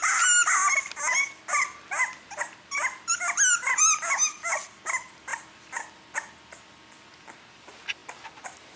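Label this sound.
puppy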